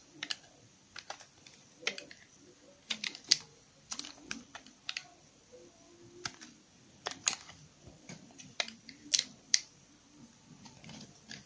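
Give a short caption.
Utility knife blade shaving thin curls off a bar of Palmolive olive soap.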